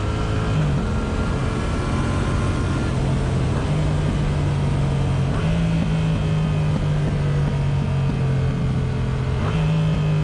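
Yamaha MT-07's parallel-twin engine running through an Akrapovic exhaust under way on the road, a steady, loud engine note that shifts in pitch a few times.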